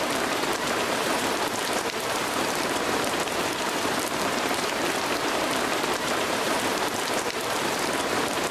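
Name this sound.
rain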